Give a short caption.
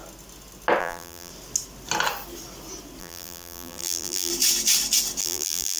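A lime being zested on a flat metal hand grater.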